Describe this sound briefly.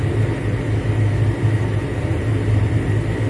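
Steady low hum with a rushing noise of kitchen machinery, unchanging throughout, with a faint high whine over it.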